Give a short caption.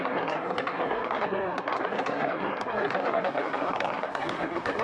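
A mass of fireworks and firecrackers going off all at once: a continuous, dense crackle of overlapping bangs and pops with no pause.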